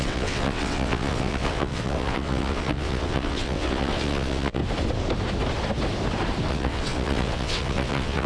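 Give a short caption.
Strong wind buffeting the microphone in a steady loud rush, over the hiss and splash of water running under a windsurf board sailing through choppy water.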